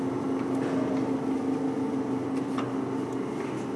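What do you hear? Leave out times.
Daub Slim vacuum dough divider running: a steady hum from its built-in vacuum pump.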